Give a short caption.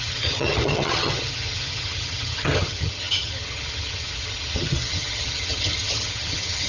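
Swiss chard simmering and sizzling in a frying pan of sauce, a steady hiss broken by a few sharp clicks and knocks.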